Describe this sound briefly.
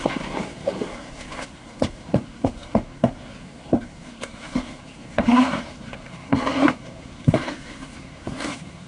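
A wooden stick stirring a steaming metal cauldron of chopped plant mash: wet scraping and shuffling, with sharp knocks of the stick against the pot.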